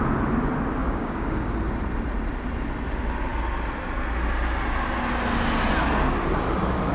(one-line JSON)
{"title": "Meljska cesta, Maribor, Slovenia - corners for one minute", "date": "2012-08-20 18:59:00", "description": "one minute for this corner: Meljska cesta", "latitude": "46.56", "longitude": "15.66", "altitude": "269", "timezone": "Europe/Ljubljana"}